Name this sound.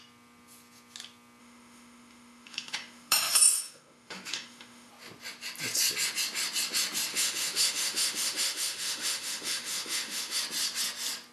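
diamond sharpening stone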